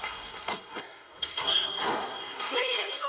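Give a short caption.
Children running on a hard floor, with sharp footfalls and knocks.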